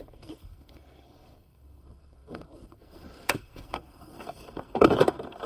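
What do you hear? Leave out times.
Plastic interior trim panel being handled and worked loose by hand: scattered knocks, rustles and a sharp click.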